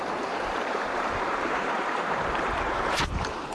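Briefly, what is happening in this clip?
Small rocky creek running over stones, a steady rush of water.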